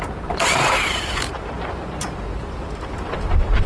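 Ryobi cordless driver spinning a small Phillips screw out of a circuit board in a steel switch chassis: one short whirring burst about half a second in, with a few light clicks. A low rumble comes in near the end.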